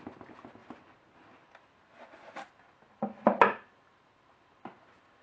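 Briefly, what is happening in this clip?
Cardboard product box being handled and its lid lifted off.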